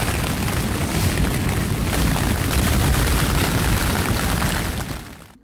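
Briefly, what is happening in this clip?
Strong wind battering a backpacking tent from inside, the fabric flapping and shaking over a heavy buffeting rumble, with a few sharp snaps.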